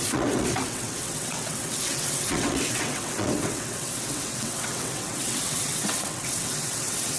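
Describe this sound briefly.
Dull knocks of a large stainless-steel mixing bowl being handled as thick castella batter is poured from it into a paper-lined baking tray, over a steady kitchen hiss.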